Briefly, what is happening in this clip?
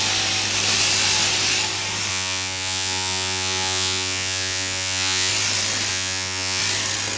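Electric sheep-shearing handpieces running steadily, the comb and cutter buzzing through merino fleece over a constant low hum; the hiss of the cutting rises and falls as the blows go through the wool.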